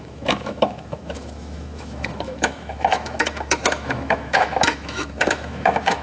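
Irregular clicks and taps of hand tools and parts as a cone air filter and airflow meter assembly is fitted and tightened in the engine bay.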